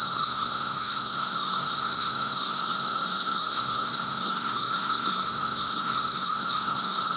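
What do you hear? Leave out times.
Steady, even chorus of Brood V 17-year periodical cicadas, Magicicada septendecim among them, with a constant low buzz and a higher hiss layered over it.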